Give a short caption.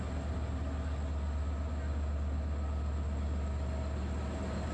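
A diesel locomotive runs with a loud, steady low drone as a double-deck passenger train moves slowly along the platform.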